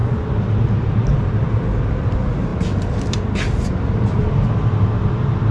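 Newly installed Carrier gas furnace running with a steady low hum and rumble, with a few faint clicks over it.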